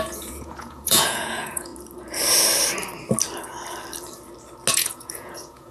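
Wooden spoon stirring soupy ramen in a glass bowl: wet sloshing of broth and noodles, with a few sharp knocks of the spoon against the glass, the loudest near a second in. A short hiss comes around the middle.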